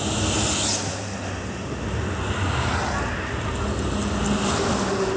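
Steady rumble and wind noise of riding in a moving vehicle, with oncoming traffic rushing past. A bus goes by with a whoosh about half a second in, and a truck passes with a low engine hum near the end.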